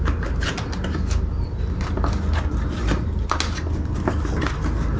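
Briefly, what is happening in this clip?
A black moulded plastic and rubber motorcycle part being handled and pushed into place against the bike's frame: a run of irregular clicks, taps and scrapes.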